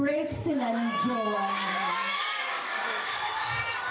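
A crowd cheering and screaming, many high voices overlapping, swelling about a second in.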